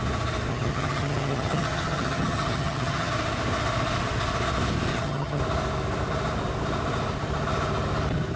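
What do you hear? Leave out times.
A boat's engine running steadily, a constant hum over the noise of the open sea.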